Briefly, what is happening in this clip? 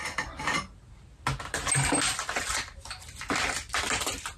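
Scattered clinks, taps and clunks of metal tools and strut parts being handled on a workbench while a damper is fitted into a car suspension strut.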